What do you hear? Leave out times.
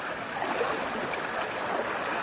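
Steady rushing water, a dense even roar.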